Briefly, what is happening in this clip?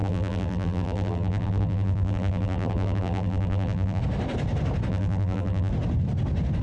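Narrow-gauge steam train running, heard from an open carriage window: a loud, steady rumble of the moving coaches on the track.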